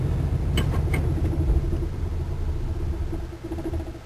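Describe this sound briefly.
1985 Chevrolet Caprice small-block V8 idling, heard from inside the cabin.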